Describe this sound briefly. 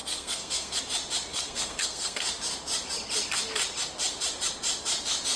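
Pileated woodpecker nestlings begging at the nest cavity while being fed.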